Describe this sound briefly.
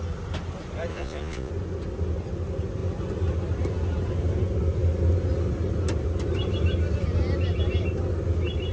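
Busy street ambience: a steady low engine-like rumble from traffic, with voices and a few sharp clicks.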